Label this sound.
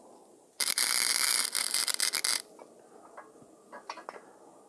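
MIG welder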